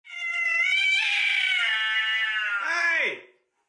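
Domestic cat yowling at its own reflection in a mirror: one long, drawn-out call that drops sharply in pitch at the end.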